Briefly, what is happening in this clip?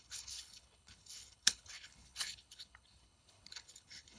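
A small square of origami paper being folded and creased by hand: quiet rustling and sliding of paper with scattered light taps and crinkles as the folds are pressed down.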